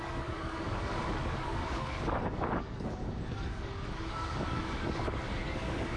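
Wind buffeting the microphone of a camera carried on a spinning chairoplane swing ride: a loud, steady, gusty rush of air as the seat swings out on its chains.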